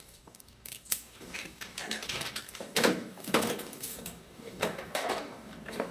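A person and a dog moving about: irregular footsteps and rustling, with light metallic clinks scattered through.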